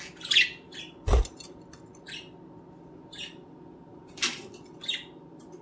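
Budgerigars giving about five short, soft chirps a second or so apart. One low thump comes about a second in.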